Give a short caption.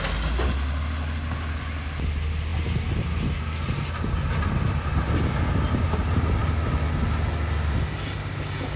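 Diesel engine of heavy earthmoving machinery working under varying load.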